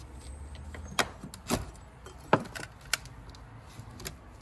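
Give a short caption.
Rotted wood of a door jamb being pulled and broken out by hand.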